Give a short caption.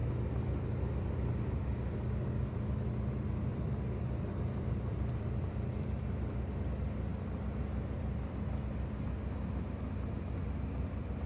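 Takeuchi tracked excavator's diesel engine running steadily as the machine tracks away, growing gradually quieter.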